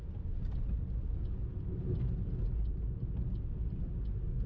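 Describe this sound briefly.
Car driving on a gravel road, heard from inside the cabin: a steady low rumble of engine and tyres on gravel, with occasional clicks and knocks.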